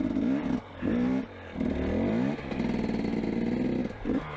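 Dirt bike engine being throttled up and down for a slow wheelie: the revs dip and climb quickly about a second in, hold high and steady through the middle, then climb again near the end.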